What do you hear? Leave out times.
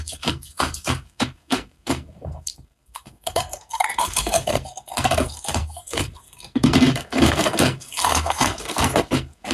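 Hard clear ice cubes being bitten and crunched between the teeth: rapid runs of crisp cracks and crunches, with two brief pauses.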